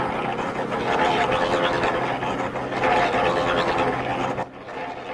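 Portable cement mixer running, its drum turning as it churns mortar, a steady mechanical drone under a gritty rattle. It drops in level near the end.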